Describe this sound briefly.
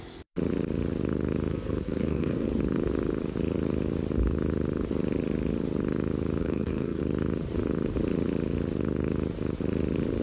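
A kitten purring, loud and steady, while being stroked on the chest.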